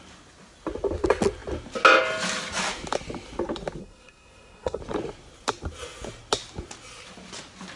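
Sheet-steel box being handled: scattered knocks and clicks of metal, with one loud ringing metallic clang a little over one and a half seconds in.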